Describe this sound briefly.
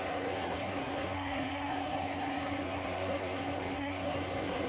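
Cat 336 Next Generation hydraulic excavator's diesel engine running steadily with a hydraulic whine while the machine travels on its steel tracks, the track links clanking and squealing.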